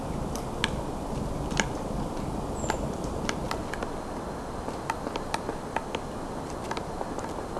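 Eurasian three-toed woodpecker pecking at spruce bark: irregular sharp taps, one to three a second, over a low steady background rumble. A single short, high thin note about two and a half seconds in.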